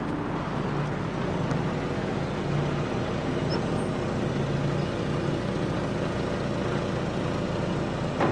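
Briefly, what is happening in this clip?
Street traffic with a car engine running at idle.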